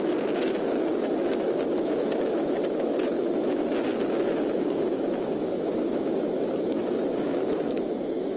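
Steady rushing noise of wind and rain at the nest-cam microphone, with faint rustles in the first half as bald eaglets flap their wings on the nest.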